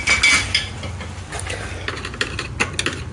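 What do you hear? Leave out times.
A screwdriver clicking and clinking against hose clamps and hoses in an engine bay as a hose is disconnected.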